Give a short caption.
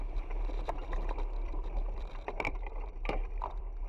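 Mountain bike riding over a gravel dirt track: knobby tyres crunching and the bike rattling and clicking over the rough surface, with a low wind rumble on the handlebar camera.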